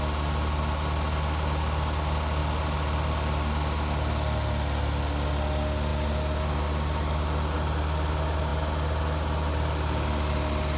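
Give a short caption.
Ford 3610 tractor's three-cylinder diesel engine running steadily under load, powering a wheat thresher through its PTO shaft, with the thresher's machinery whirring over the engine note.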